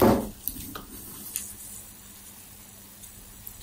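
A sharp knock right at the start, then a few faint clicks of a brass padlock and a hand-made pick being handled as the pick goes into the keyway; mostly near silence after that.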